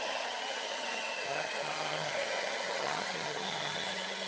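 CNC router spindle running at speed just after start-up: a steady high hiss, with a faint whine that eases down in pitch over the first two or three seconds.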